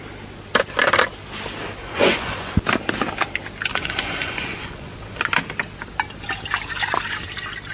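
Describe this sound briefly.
Aluminium camping cook set being handled and put together: repeated metal clinks and knocks of pots, lids and stove parts, with liquid being poured in between.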